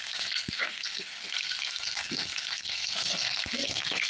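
Onions frying in hot oil in an iron kadai: a steady sizzle with many small crackles and pops.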